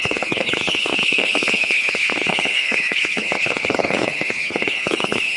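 Consumer fireworks going off: a dense run of pops and crackles under high whistles, many short ones falling in pitch over one long whistle that slowly drops.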